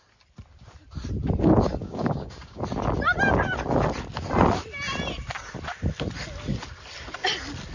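Wind and handling noise rumbling on a handheld camera microphone as the person filming runs across grass, after a moment of silence at the start. Short distant shouts from players come through about three and five seconds in.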